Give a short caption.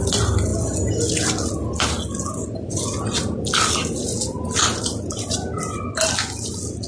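A spoon stirring a thick, wet semolina-and-vermicelli batter in a glass bowl: soft wet squelching, with a few sharp clinks of the spoon against the glass.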